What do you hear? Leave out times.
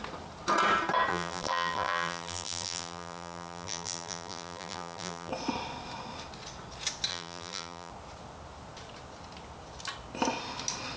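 Scattered clinks, taps and clicks of metal parts and hand tools as a cover and its bolts are fitted back onto a 1981 Honda Goldwing GL1100 engine.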